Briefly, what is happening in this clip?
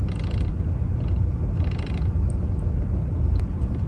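Steady low rumble of an E7/W7-series Shinkansen train running, heard inside the passenger car.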